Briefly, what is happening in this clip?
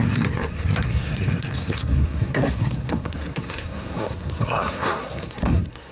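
Keys jangling and scattered clicks and knocks of a car's door and fittings from inside the cabin.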